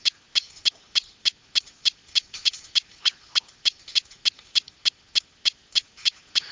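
A rapid, very regular series of sharp clicks, about three and a half a second.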